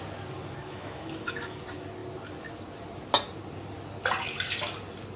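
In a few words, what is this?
pouring liquid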